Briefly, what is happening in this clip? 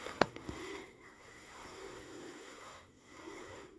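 Small DC gear motors of a homemade Wi-Fi robotic sweeping truck whirring faintly as it drives over a stone floor, with a steady scraping rub.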